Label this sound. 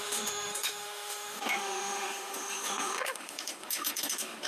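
hammer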